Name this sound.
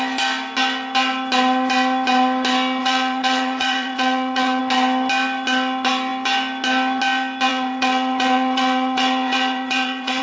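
bell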